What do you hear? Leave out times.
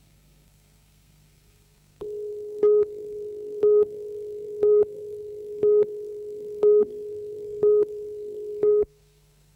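Broadcast news tape countdown leader.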